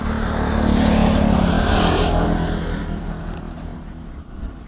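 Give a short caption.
A motor vehicle passing by.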